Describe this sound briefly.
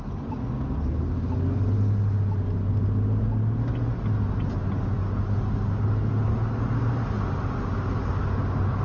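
Car engine and road noise.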